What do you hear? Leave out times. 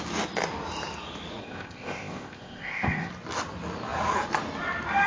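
A few light clicks from hands handling and unzipping a zippered leather folder.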